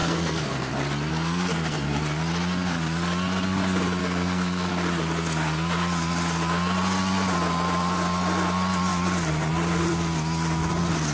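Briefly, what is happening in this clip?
Backpack brush cutter's small engine running while cutting grass and weeds, its pitch wavering up and down as the cutting head takes the load.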